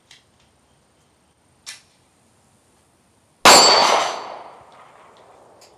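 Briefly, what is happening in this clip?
A few faint clicks.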